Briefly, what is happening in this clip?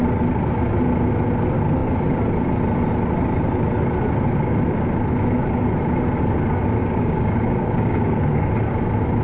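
Case IH Quadtrac 600 tractor's diesel engine running steadily under load while pulling a Väderstad TopDown cultivator through stubble.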